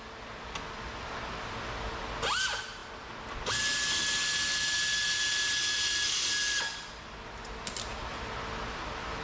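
Handheld power driver backing out screws inside a car's front wheel well. It spins up briefly with rising pitch about two seconds in, then runs at a steady high whine with hiss for about three seconds. A couple of faint clicks follow.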